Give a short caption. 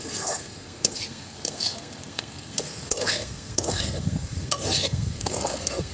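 Metal spatula scraping and stirring sliced bitter gourd frying in oil in a metal kadai, with repeated scrapes and clinks against the pan over a steady sizzle.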